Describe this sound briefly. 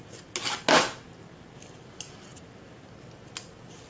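A small dog pawing and tearing at a cardboard box: faint scratching and rustling of the cardboard.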